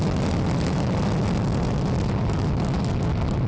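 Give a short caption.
Jet engines of a B-1B Lancer bomber running at high power with afterburners lit, a steady, loud noise that covers lows and highs alike.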